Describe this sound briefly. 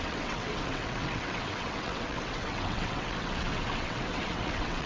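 Steady rush of running water from a mountain spring outlet pouring into its channel.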